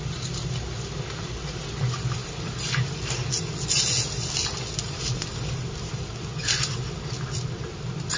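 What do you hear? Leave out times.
A small metal spatula scraping and tapping on a miniature metal tawa as it loosens and flips a tiny dosa. The short scrapes come in scattered bursts.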